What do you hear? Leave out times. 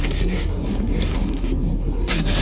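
Paper burger wrapper rustling and crinkling in stretches as the burgers are handled and eaten. Under it runs a steady low hum inside the car.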